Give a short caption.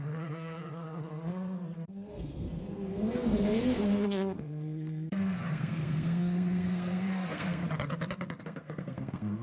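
R5-class rally cars, among them a Škoda Fabia and a Citroën C3, driven hard on gravel, one pass after another. Their turbocharged four-cylinder engines rev up and drop back with each gear change and lift, the pitch climbing and falling repeatedly and switching abruptly from one car to the next.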